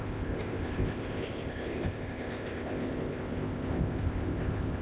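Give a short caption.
Double-stack intermodal well cars loaded with shipping containers rolling steadily past: a continuous low rumble of steel wheels on rail.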